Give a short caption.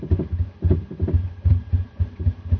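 2000 Honda CR-V's B20Z 2.0-litre four-cylinder engine stumbling at a very low idle with uneven, irregular pulses, the sign of a misfire.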